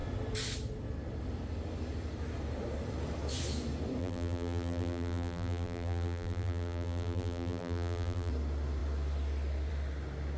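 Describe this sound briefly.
Diesel-hauled passenger train of the State Railway of Thailand moving through the station: a steady, loud low rumble of the locomotive and rolling coaches.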